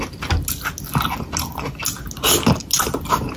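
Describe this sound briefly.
A person chewing tomato-braised beef rib and rice, with irregular wet mouth smacks and clicks throughout.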